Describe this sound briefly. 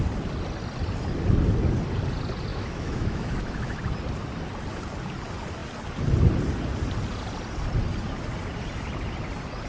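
Steady heavy rain hissing in a rainforest, with thunder rumbling low several times.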